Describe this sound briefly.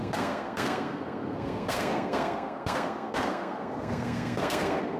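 Gunshots echoing in an indoor shooting range, a .44 Magnum revolver among them: about two dozen sharp reports at irregular intervals, some in quick pairs, each ringing briefly off the walls. A steady low hum lies beneath.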